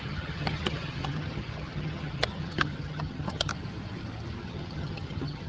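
Steady low outdoor background rumble, with several short, sharp clicks scattered through it, the loudest about two and two and a half seconds in.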